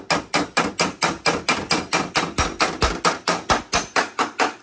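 Metal hammer beating on a car door's sheet-metal panel to work out a dent. The blows are quick and even, about five a second, and stop just before the end.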